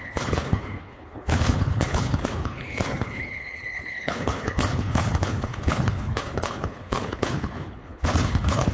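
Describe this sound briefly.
Mascletà: a rapid, continuous barrage of ground-level firecracker bangs.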